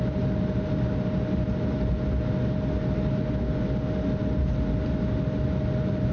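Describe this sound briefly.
Cabin noise inside an Embraer E170 airliner taxiing, its GE CF34-8E turbofans running at taxi power: one steady tone over a continuous low rumble.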